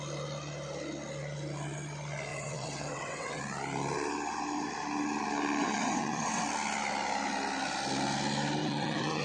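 Trakstar 545 tractor's four-cylinder diesel engine running under load while pulling a rotavator through wet, muddy ground. The engine note shifts and gets a little louder about three and a half seconds in.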